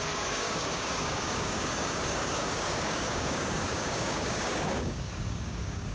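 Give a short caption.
Engines at full throttle in a street roll race from 60 mph, the pitch climbing over and over through the revs under heavy wind noise.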